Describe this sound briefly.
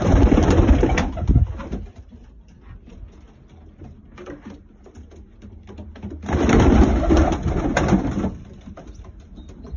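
Domestic pigeons cooing in a loft. Several loud rushing bursts break in.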